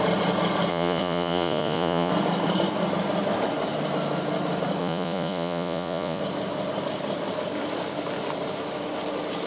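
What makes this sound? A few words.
dump truck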